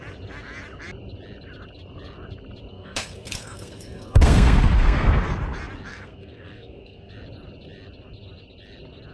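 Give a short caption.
Marsh ambience of frogs croaking over a steady high insect drone.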